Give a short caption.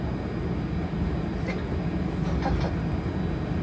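Airliner cabin noise while taxiing after landing: the steady low rumble of the jet engines at idle and the aircraft rolling along the taxiway.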